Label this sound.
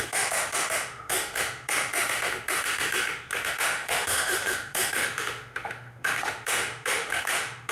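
tapping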